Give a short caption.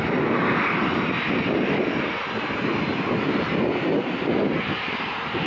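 A Boeing 737 airliner's twin turbofan engines running as it taxis and turns on the runway.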